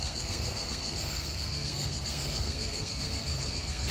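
A chorus of insects making a steady, high-pitched, unbroken buzz, with a low background rumble under it.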